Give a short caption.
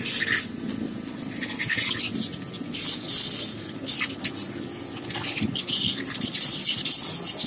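Water jet from a portable mini pressure washer hitting a motorcycle's rear wheel, exhaust and engine, a hiss that comes and goes in short uneven bursts as the spray is swept over the bike, over a low steady hum.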